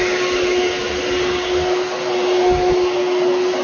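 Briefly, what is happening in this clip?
Clear Trak cyclonic upright vacuum cleaner running steadily, its motor holding one constant whining tone over a rush of air, as it is pushed back and forth across office carpet.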